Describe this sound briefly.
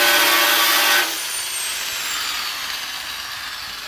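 Handheld angle grinder with a cutting disc cutting through a sheet-metal panel, a steady loud whine and grinding.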